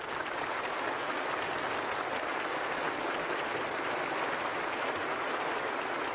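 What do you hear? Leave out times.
Concert audience applauding steadily, a dense even clapping that holds at one level throughout.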